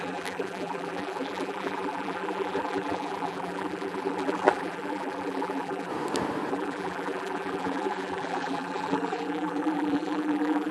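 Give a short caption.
Chiltern Railways Class 165 diesel multiple unit approaching, its diesel engines running in a steady hum that swells slightly, with a few faint clicks.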